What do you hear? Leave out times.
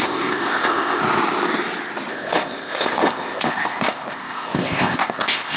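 Skateboard wheels rolling on concrete, broken by repeated sharp clacks of the board's deck and wheels hitting the ground as flip tricks are tried.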